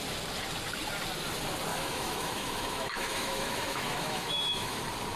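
Steady street background noise, with a single sharp click about three seconds in and a short high beep a little later.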